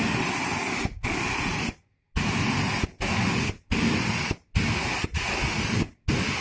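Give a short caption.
Aerosol spray paint can hissing in over a dozen short bursts, each starting and stopping sharply, as paint is sprayed onto a car's sill and door pillar.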